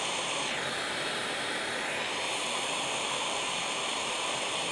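MAPP gas torch burning with a steady hissing roar as it heats a fluxed copper sweat coupling, the stage of waiting for the flux to smoke before the solder goes in. Its tone shifts about a second in and again a second or so later as the flame plays on the fitting.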